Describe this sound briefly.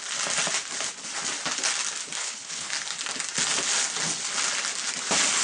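Plastic mailing bag being torn open and handled, a continuous crinkling and crackling of plastic as the bubble-wrapped parcel inside is pulled out.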